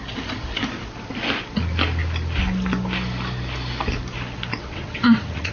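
Two people biting into and chewing chocolate bars, with soft, irregular mouth clicks. A low, steady hummed 'mm' comes in about two seconds in.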